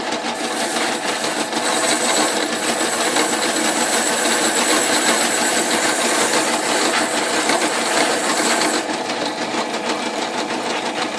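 Electric motor spinning a wire brush wheel with a steel bolt held against it, the bristles scrubbing off surface rust with a steady hiss over the motor's hum. The hiss is strongest until about nine seconds in, then eases as the bolt is lifted or turned.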